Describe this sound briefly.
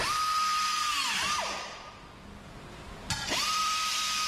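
Air-powered grinder working the steel of a car's quarter panel.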